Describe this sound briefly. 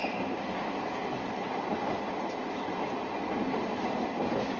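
Interior running noise of an old-type SuHaFu 42 passenger coach under way: a steady rumble of wheels on rail with occasional knocks over rail joints.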